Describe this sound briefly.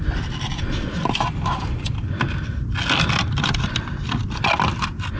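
Scraping and clicking of a plastic Flume 2 water-flow sensor being pushed and fitted against a water meter in its box.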